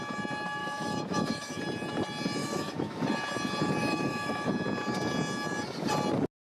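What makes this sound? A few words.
train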